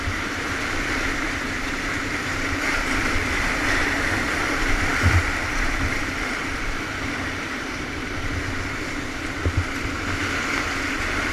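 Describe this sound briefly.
Whitewater river rapids rushing around a kayak paddling through them.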